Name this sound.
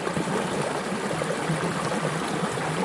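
stream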